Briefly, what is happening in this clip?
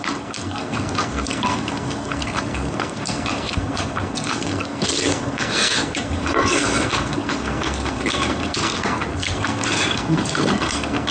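Close-miked eating: crunchy chewing of raw yeolmu (young radish greens) bibimbap, spoons clicking against bowls, and now and then a slurp of cold cucumber soup drunk from the bowl.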